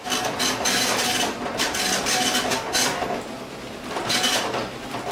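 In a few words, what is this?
dot-matrix printer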